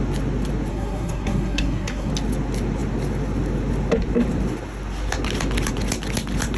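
Tarot deck being shuffled by hand: scattered card flicks, two louder knocks about four seconds in, then a quick run of flicks near the end, over a steady low hum.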